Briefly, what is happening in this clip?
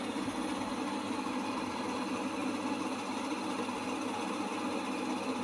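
Domestic atta chakki flour mill running steadily, its electric motor and grinder milling grain into flour with a constant hum and whir. The mill is back in working order after a repair.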